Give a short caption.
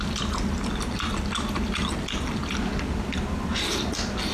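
Close-miked chewing and sucking on octopus tentacles in spicy chili oil.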